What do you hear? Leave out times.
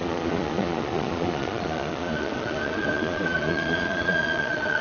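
Steady rain mixed with the rumble of a New York City subway train rolling slowly along the far platform.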